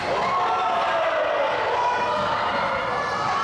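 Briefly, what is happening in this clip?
Basketball game in a gym: the ball bouncing on the hardwood court amid echoing voices from players and spectators.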